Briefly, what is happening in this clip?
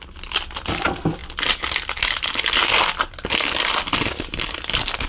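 Clear plastic wrapping of a trading-card box and pack being torn open and crinkled by hand: a run of crackling rips and rustles.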